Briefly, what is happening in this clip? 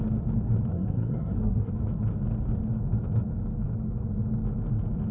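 Car driving on a snowy, icy road on Continental ExtremeContact DWS06 tyres, heard inside the cabin: a steady low drone of engine and tyre noise with a constant hum.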